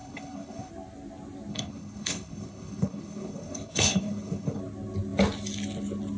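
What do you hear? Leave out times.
Packaging being opened by hand.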